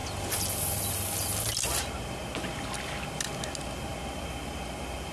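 A brief rustle of handling, then a sharp click and a few lighter clicks and taps as a fishing rod is laid back onto the rod pod's rests.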